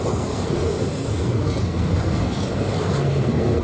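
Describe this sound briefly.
Container wagons of a long freight train rolling past close by, a steady loud rumble of wheels on rail.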